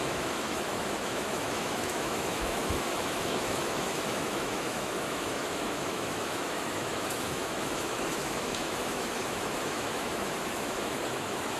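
Heavy rain falling steadily, an even hiss of water, broken by a brief dropout near the end.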